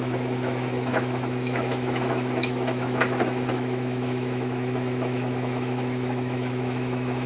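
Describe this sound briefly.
Samsung front-loading washing machine running a wash, its drum turning the clothes with a steady hum and a few faint knocks.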